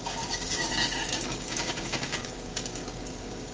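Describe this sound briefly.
Eggs frying in butter in a Lodge 10-inch cast iron skillet, sizzling steadily, while a metal spatula scrapes and clicks against the pan as the eggs are lifted out.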